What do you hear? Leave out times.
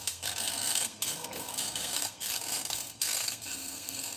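Electric arc welding in a car's engine bay.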